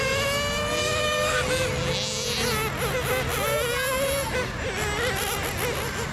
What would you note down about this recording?
Remote control car, Zoom H4n+Rode NT4